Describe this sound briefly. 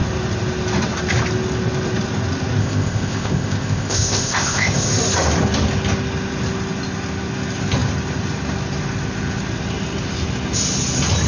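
ZiU-682G trolleybus under way: the traction motor's whine rises as it gathers speed and later falls as it slows, over a steady running rumble.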